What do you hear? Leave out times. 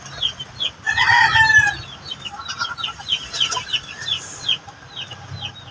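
Chickens calling.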